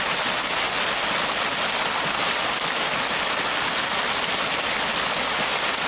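Small waterfall pouring onto rocks: a steady, even hiss of splashing, churning water.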